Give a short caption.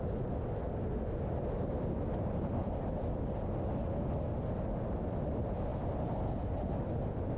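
Car driving along a road: steady engine and road noise.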